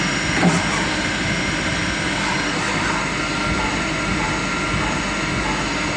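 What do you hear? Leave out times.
INDEX ABC CNC lathe running.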